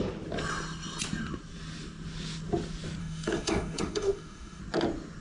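Sharp clicks and metallic knocks from a propane camp stove as a stainless steel frying pan is shifted on its wire grate and the burner knob is worked, the loudest clank about four and a half seconds in.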